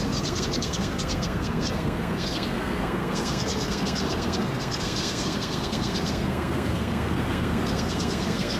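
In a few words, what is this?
bird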